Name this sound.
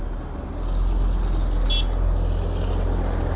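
road roller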